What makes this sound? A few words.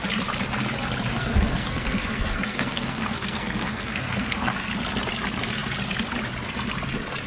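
fountain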